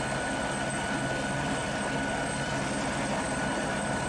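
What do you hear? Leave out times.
Airbus Helicopters AS355N twin-turbine helicopter running on the ground with its rotors turning: a steady, unchanging turbine whine with two high held tones over the beat and rush of the rotor blades.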